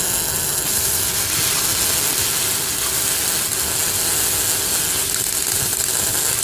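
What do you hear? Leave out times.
MIG welding arc with CO2 shielding gas, the wire arcing onto a steel plate: a steady, rapid crackle and sizzle.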